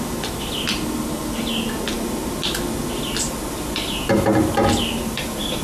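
Short, faint squirts from a WD-40 aerosol can's red straw nozzle as the valve is tapped again and again, laying down drops of oil, about one squirt every second or less. A quick cluster of clicks and rattling comes about four seconds in.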